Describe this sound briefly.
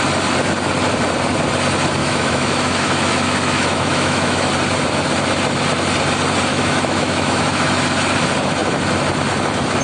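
Ford 3600 tractor's three-cylinder engine running steadily at full road speed, with a steady rush of wind and road noise over it.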